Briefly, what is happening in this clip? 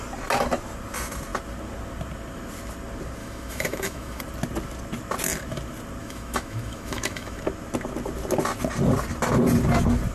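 Irregular clicks, taps and light scrapes of small tools and tablet parts being handled on a work surface during a tablet screen replacement.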